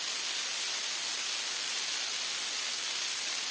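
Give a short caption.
Steady, unchanging hiss, strongest in the high range, with no clicks, knocks or other events standing out.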